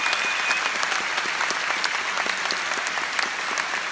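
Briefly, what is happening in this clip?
A large theatre audience applauding, with dense, continuous clapping.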